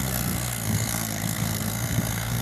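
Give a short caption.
Diesel tractor engine pulling a loaded trolley, running steadily and growing louder as it approaches.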